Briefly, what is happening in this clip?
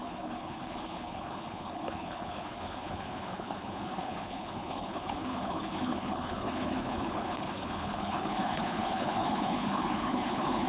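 Deutz-Fahr tractor's diesel engine running as it pulls a slurry tanker with a trailing cultivator, with a wavering whine over the engine drone.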